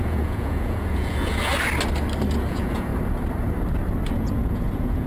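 Steady low road and engine rumble inside a moving car on the highway, with a brief rushing noise about one and a half seconds in and a few faint clicks.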